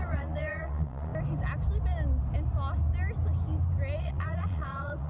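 A woman talking, the words not caught by the transcript, over a steady low rumble that grows louder about a second in.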